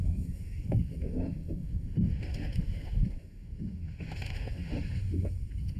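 Small fishing boat on open water: a steady low rumble of wind on the microphone and water against the hull, with two sharp knocks about a second apart.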